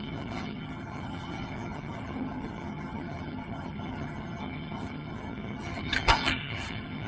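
Snooker shot: about five and a half seconds in, the cue tip strikes the cue ball, which clicks sharply into a red, and two more ball clicks follow about a second later as the red is potted. A steady low background hum runs underneath.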